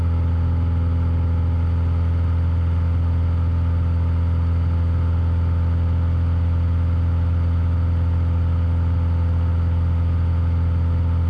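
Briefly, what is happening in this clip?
Cessna 172's piston engine and propeller running steadily in flight: a constant low drone whose pitch and level do not change.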